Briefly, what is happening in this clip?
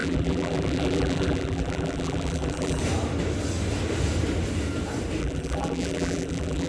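New York City subway train (L line) running at speed, heard from inside the car by the door: a loud, steady rumble of the wheels on the track.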